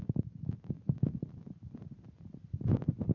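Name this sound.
handling noise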